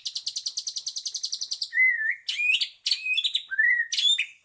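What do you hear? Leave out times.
White-rumped shama singing.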